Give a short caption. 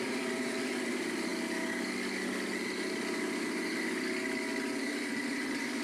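Engine of a mobile boat lift running steadily at a constant speed, an even, unchanging hum.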